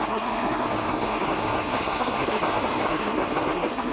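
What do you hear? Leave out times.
Freight train cars rolling steadily past, steel wheels running on the rails in a loud, continuous clatter.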